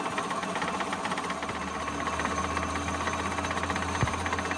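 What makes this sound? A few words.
lathe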